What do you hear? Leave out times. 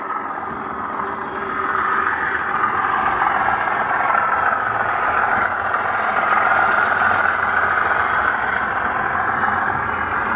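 Class 37 diesel engine sound from a DCC sound decoder, played through the OO gauge model locomotive's small on-board speaker as the model runs along the track.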